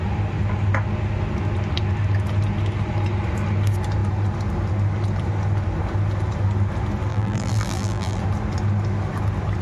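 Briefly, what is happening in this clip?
A metal spoon stirring thick masala gravy in a steel kadhai, scraping against the pan now and then.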